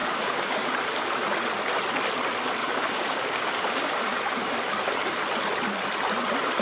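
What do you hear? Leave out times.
Shallow stream running over rocks.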